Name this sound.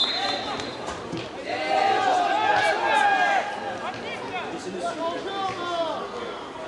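whistle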